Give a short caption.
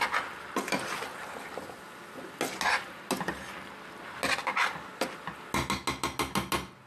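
A spoon stirring and scraping diced carrots, potatoes and peas in a stainless steel pot, with irregular clinks and scrapes against the metal over a steady sizzle.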